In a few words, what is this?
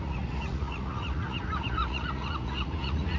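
animal calls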